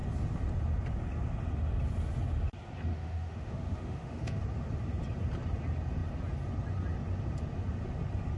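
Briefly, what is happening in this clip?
Road and engine noise heard inside a moving car's cabin.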